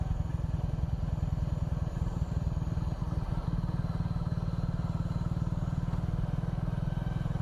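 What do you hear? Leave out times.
Motorcycle engine running steadily at cruising speed, ridden along a road.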